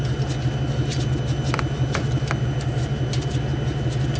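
A few light clicks and rustles as a new oxygen sensor is turned in by a gloved hand, threading into its exhaust-pipe bung, over a steady low hum.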